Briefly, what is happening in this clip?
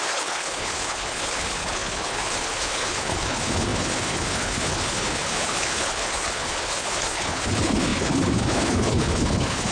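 Steady rain falling.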